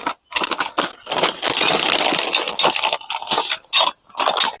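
Plastic parts bag crinkling as it is handled, with small metal hardware clinking inside, in irregular bursts.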